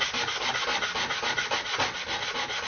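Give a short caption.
A small part rubbed back and forth by hand on an abrasive sheet, in quick scraping strokes, broken by a brief pause part way through.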